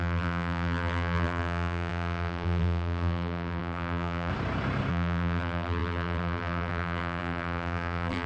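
Minibus engine running with road and tyre noise, heard from inside the moving vehicle; the engine is louder between about a half and two and a half seconds in.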